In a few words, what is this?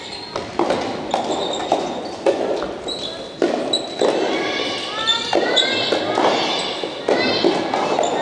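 tennis ball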